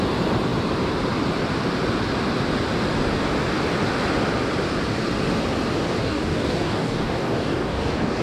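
Ocean surf breaking and washing up the beach, a steady rush, with wind on the microphone.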